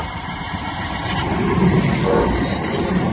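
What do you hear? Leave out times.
TriMet MAX light rail train giving a short horn blast as it approaches.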